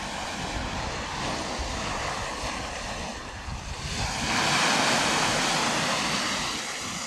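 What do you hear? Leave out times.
Sea waves breaking and washing over a rocky shoreline, with wind buffeting the microphone.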